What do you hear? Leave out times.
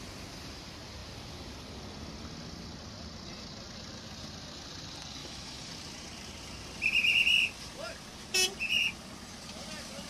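Road traffic on a bridge: vehicle engines and tyres running steadily, with horns honking.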